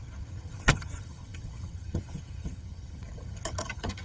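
A hooked bass swung aboard a bass boat. There is one sharp knock about a second in, then a couple of dull thumps as the fish comes onto the deck and is handled.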